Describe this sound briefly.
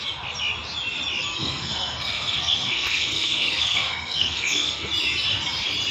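A dense chorus of many birds chirping and twittering nonstop in the trees, loud and unbroken.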